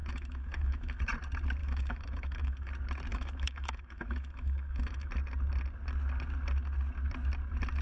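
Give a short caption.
Mountain bike rolling fast over a dirt forest trail, heard from a handlebar-mounted camera: a steady heavy wind rumble on the microphone with tyre noise over the dirt, and a few sharp knocks from bumps.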